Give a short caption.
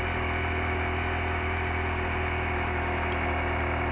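Motorcycle engine running at a steady pitch as the bike is ridden along.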